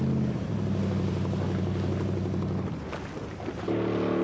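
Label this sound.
speedboat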